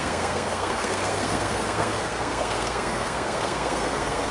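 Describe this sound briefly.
Steady rush of a shallow river flowing over a gravel bed.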